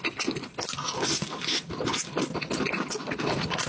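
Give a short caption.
Close-miked eating sounds: wet chewing and lip-smacking of a cheese-filled corndog and molten cheese, with many quick irregular clicks and smacks.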